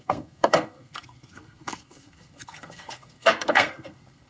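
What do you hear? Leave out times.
Dry coconut-shell halves knocking against one another and the basin as they are picked up and stacked: a run of irregular, hollow knocks and clicks.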